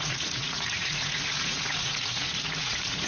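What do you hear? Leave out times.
Flour-coated chicken thigh shallow-frying in a few tablespoons of oil in a frying pan, a steady sizzle with scattered small pops.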